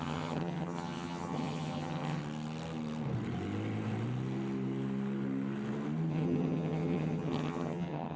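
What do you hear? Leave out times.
Small demolition derby cars' engines revving hard and falling back over and over, several at once.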